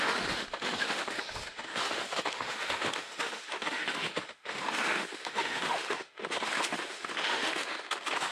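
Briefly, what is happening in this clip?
Skis fitted with climbing skins swishing and scraping over snow in a run of strides on an uphill skin track, broken a few times by short gaps where the shots change.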